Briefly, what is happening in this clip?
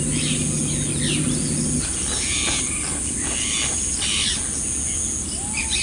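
Wild birds chirping and calling in short, scattered notes over a steady low hum and a high, even hiss.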